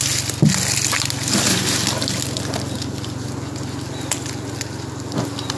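Honeybees buzzing in a steady hum around an opened hive. A sharp knock comes about half a second in, and scattered light clicks and taps follow as the hive is worked by hand.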